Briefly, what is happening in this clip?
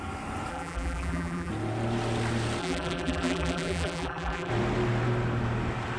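A small fishing boat's motor running under way.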